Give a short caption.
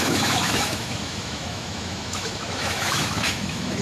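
A young boy's brief yelling cry.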